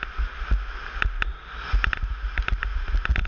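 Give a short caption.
Downhill mountain bike running at race speed over a dry, rough dirt track: a constant dense rattle and knocking of the bike and tyres over the ground above a low rumble.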